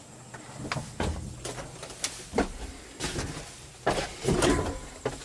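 Kioti DK4210 tractor's cab door opened and a person climbing up into the cab and sitting down: a string of light clicks, knocks and shuffles from the door, the step and the seat, loudest about four to four and a half seconds in.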